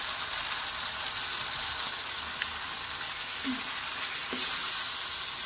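Chicken korma for biryani sizzling steadily in a wok as it is stirred with a wooden spoon, being fried down uncovered in its own tomato-and-yogurt masala.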